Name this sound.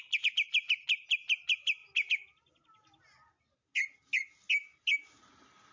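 leafbird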